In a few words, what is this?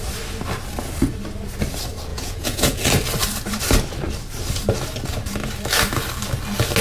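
cardboard box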